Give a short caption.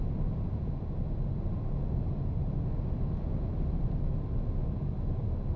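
Steady engine and road noise of a lorry on the move, heard from inside the cab.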